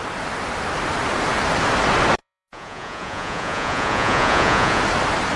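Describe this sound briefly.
Ocean surf: waves breaking and washing back.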